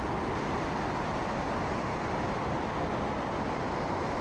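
Steady, even rush of ocean surf mixed with wind on the microphone.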